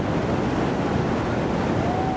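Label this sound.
river rapid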